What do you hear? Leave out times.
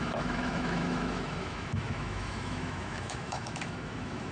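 A box and a laptop being moved about and set down on a wooden desk: scattered light knocks and taps.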